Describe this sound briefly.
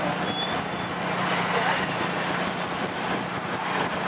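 Motorbike engine of a tuk-tuk running steadily under way, heard from the passenger carriage, with street traffic around.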